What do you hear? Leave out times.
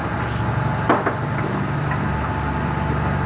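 Small two-stroke string trimmer engine running steadily, with a few sharp knocks.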